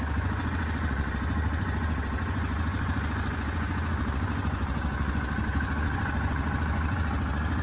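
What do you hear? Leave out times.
Yamaha Kodiak 450 ATV's single-cylinder four-stroke engine idling steadily.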